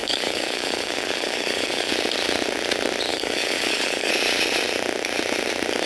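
Tamiya Universal Gearbox motors whirring faintly as a Lego Technic grader drives across a wooden floor, with a few sharp clicks from the plastic gearing, the loudest just after the start. The whir grows a little stronger in the middle as the model passes close.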